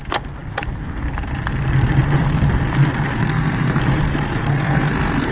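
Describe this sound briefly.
Mountain bike rolling along a wooden plank boardwalk, the tyres rumbling and the bike rattling over the boards.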